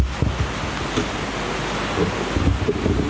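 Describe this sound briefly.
Steady hiss with a low hum on the stream's audio.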